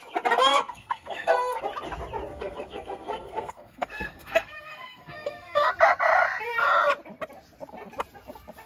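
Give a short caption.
Thai game chickens clucking and young birds peeping throughout.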